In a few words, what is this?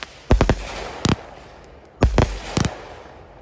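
fireworks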